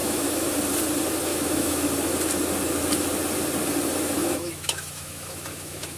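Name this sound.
car wash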